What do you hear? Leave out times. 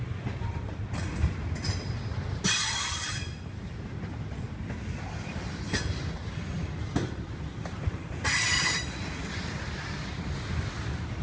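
Double-stack container train of well cars rolling past.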